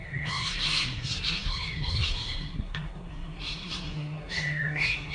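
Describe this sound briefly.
Backyard birds chirping and calling.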